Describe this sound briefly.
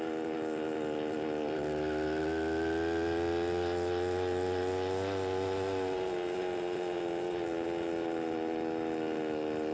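Small engine of a motorized bicycle running while the bike is ridden, its pitch dipping and climbing again several times as the throttle changes.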